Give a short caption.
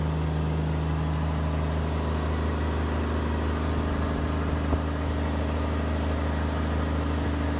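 Fishing boat's diesel engine running steadily in the engine room, a loud, even low drone.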